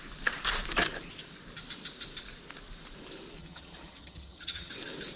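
Steady high-pitched chorus of insects such as crickets, with a few faint scattered clicks.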